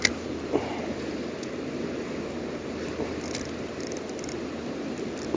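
Steady rush of flowing river water, with a few sharp clicks and rustles from the phone being handled close to the microphone, the loudest about half a second and half a second in, and a cluster of short ticks a little past the middle.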